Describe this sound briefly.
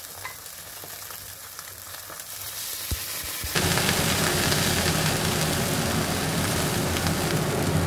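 Salmon fillets sizzling in olive oil in a nonstick frying pan, a steady high hiss with a few short knocks.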